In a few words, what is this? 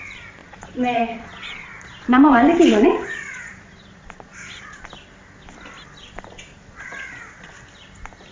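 crow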